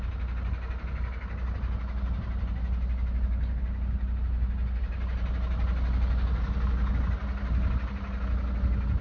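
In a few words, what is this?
truck engine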